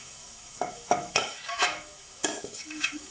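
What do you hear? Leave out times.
Metal spoon stirring and scraping boiled potatoes into fried onion masala in a steel pot.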